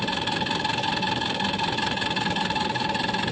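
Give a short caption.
Model steam lorry's steam engine running as the lorry drives along, with a steady high whine over the mechanical running noise.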